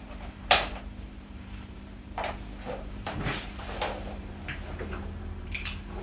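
Handling noises as an electric guitar is picked up and a person sits down with it in an office chair: scattered knocks, bumps and rustles, with one sharp knock about half a second in. A steady low hum runs underneath.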